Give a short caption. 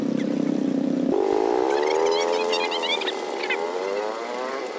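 A motor vehicle engine running with a steady hum.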